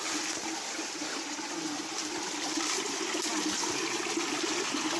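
Water trickling steadily, with one sharp knock just before the end.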